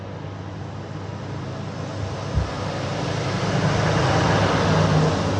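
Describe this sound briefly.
A vehicle passing the food van.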